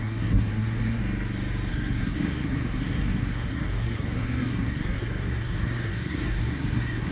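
ATV engine running at a steady pace while the quad rolls over a rocky dirt trail. There is one sharp knock less than half a second in.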